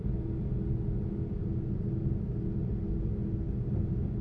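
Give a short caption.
Cabin sound of an Airbus A319-132 taxiing, heard from a seat over the wing: a steady low rumble from its IAE V2500 engines at taxi power, with a steady hum and no change in level.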